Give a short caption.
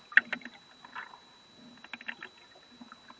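Water splashing and sloshing in irregular bursts as a wild cat wades and plunges in shallow water.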